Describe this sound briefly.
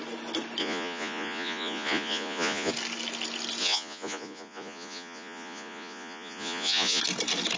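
Plumbing work on copper water supply lines: scattered clinks and knocks of tools and pipe, with water running and trickling into a plastic basin, over a steady low hum.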